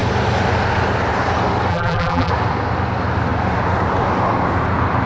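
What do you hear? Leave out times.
Road traffic passing close by on a bridge roadway: a steady wash of car engine and tyre noise that swells and eases as vehicles go past.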